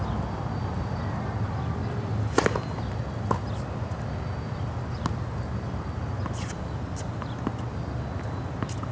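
Tennis ball hit and bouncing on a hard court: one sharp pop about two and a half seconds in, then scattered fainter pops, over steady low background noise.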